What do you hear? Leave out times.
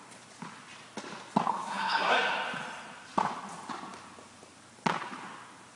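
A tennis ball being hit with rackets and bouncing on an indoor court, heard as a string of sharp knocks at uneven intervals, each ringing out in the large hall's echo.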